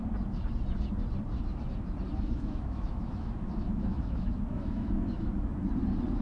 Tineretului Park, București, Romania - Runners and Birds in Tineretului Park
A stroll through Tineretului Park in the early evening of January 21st, 2019: nature sounds combined with traffic hum in the background, police & ambulance sirens, close footsteps and voices of passerby. Using a SuperLux S502 ORTF Stereo Mic plugged into Zoom F8.